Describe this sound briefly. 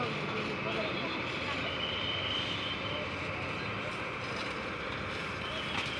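Fire engine's motor running steadily under the chatter of an onlooking crowd, with a brief shrill high tone.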